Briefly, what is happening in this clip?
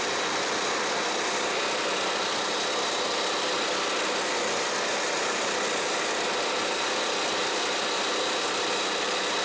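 Small engine of a riding crop sprayer (AP1) running steadily as it drives along the rows spraying pesticide.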